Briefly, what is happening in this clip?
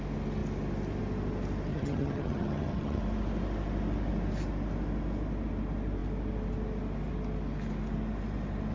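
Thermo King SL-200e reefer unit's diesel engine running steadily at a constant speed, a low even hum.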